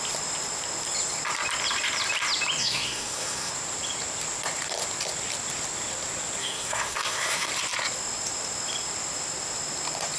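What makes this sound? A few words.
raccoon chewing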